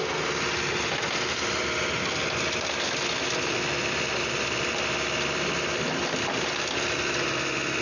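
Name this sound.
engine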